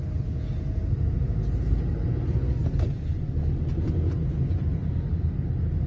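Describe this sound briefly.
Road traffic: a steady, deep vehicle rumble that grows gradually louder, with a few faint gliding whines and small clicks over it.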